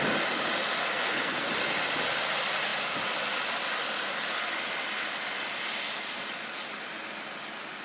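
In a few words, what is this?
tractor engine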